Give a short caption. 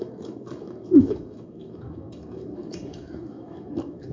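A person biting and chewing food, with small wet mouth clicks.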